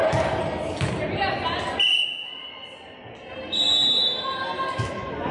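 A volleyball bounced on a hardwood gym floor several times, then a referee's whistle blast about halfway through, and a second, higher shrill tone about three and a half seconds in. Voices echo in the gym.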